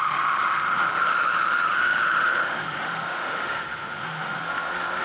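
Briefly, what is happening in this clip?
Lada 2101 rally car heard from inside the cabin, its engine running hard and its tyres squealing through a slide.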